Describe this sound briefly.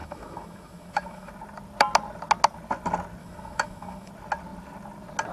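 A bicycle being ridden on a road: irregular sharp clicks and ticks over a steady running hum.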